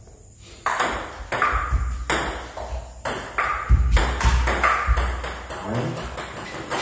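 Table tennis rally: the ball clicking sharply off the bats and the table in a quick run of knocks. It starts about half a second in, after a short quiet while the serve is set up.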